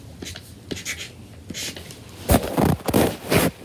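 Paint marker scratching on a surface in a few short strokes, beginning about halfway through after a faint start.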